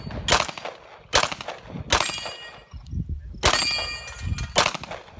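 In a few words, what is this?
pistol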